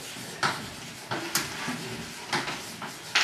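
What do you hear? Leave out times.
Chalk on a blackboard as words are written: an irregular run of sharp taps and short scratches.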